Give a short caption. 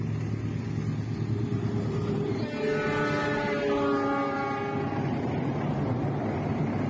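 KA Ambarawa Ekspres passenger train passing.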